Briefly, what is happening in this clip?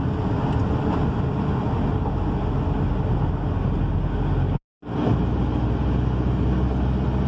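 Steady engine and road noise of a car heard from inside the cabin while driving.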